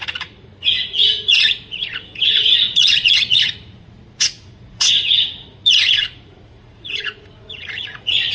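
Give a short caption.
Two pet budgerigars chirping and warbling in quick runs of short chirps, broken by a couple of brief pauses.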